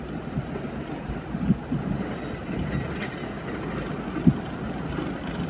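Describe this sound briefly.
R32 subway train rolling slowly along the track: a steady low rumble with a few single thumps.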